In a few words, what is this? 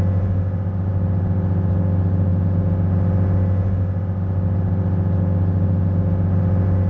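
ferry engine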